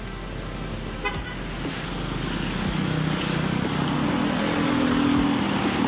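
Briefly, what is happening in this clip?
Street traffic, with cars and motorcycles driving past.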